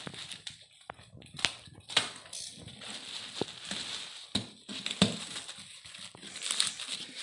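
Thin black plastic bag crinkling and rustling as it is pulled and handled around a cardboard box, with many irregular sharp crackles.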